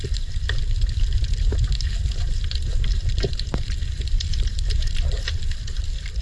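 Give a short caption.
Underwater ambience picked up by a camera held below the surface.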